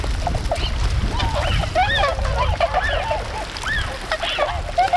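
A flock of tundra swans (Bewick's swans) calling: many short honks that rise and fall, overlapping one another.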